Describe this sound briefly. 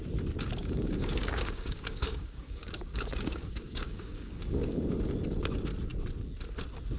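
Scott Gambler downhill mountain bike ridden fast over a rough trail of roots and stones: chain slap, rattling and knocks of the frame and tyres over bumps, over a steady rush of wind on the microphone.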